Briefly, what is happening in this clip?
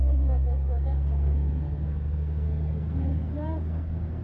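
Busy street traffic.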